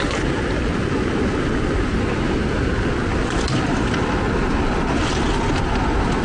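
Swollen creek of rushing floodwater, a steady noise, with a few sharp clicks at irregular moments, the loudest about halfway through.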